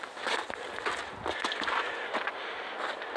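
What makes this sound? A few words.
footsteps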